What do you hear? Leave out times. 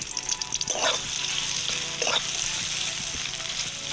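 Sliced onions sizzling in hot oil in a metal kadai, stirred with a steel spatula that scrapes across the pan a few times. The onions are being sautéed until soft.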